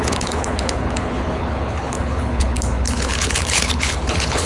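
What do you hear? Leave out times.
Clear plastic parts bag and tissue-paper packing crinkling and rustling as they are handled, with scattered small clicks and taps, over a low steady hum.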